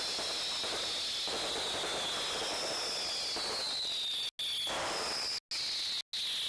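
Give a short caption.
A dense, continuous barrage of festival fireworks and firecrackers, very loud and overloading the recording.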